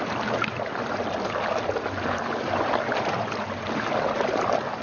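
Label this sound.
draining water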